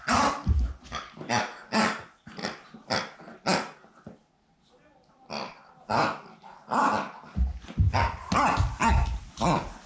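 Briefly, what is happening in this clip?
A German shepherd puppy chewing a squeaky toy.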